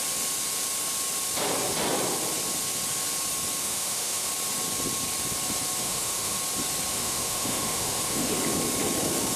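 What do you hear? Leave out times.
Grain pouring steadily out of the open bottom-discharge doors of a grain train's hopper wagon into an unloading pit: a continuous, even hiss. A faint steady whine runs underneath.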